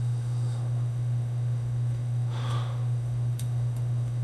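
A soft exhale about two and a half seconds in, over a steady low hum. A couple of faint clicks of a precision screwdriver on a small plastic drone frame come near the end.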